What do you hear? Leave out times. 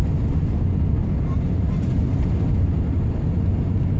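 Jet airliner taking off, heard from inside the passenger cabin: a loud, steady low rumble of the engines at takeoff thrust and the run along the runway, carrying on unchanged through lift-off.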